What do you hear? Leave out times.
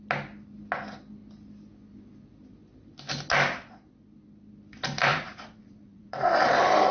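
Chef's knife chopping bell peppers on a wooden cutting board.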